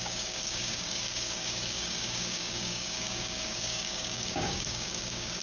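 Chopped vegetables sautéing in butter in a hot 8-inch Victoria cast iron skillet: a steady sizzle.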